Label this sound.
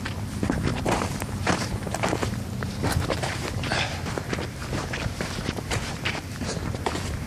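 footsteps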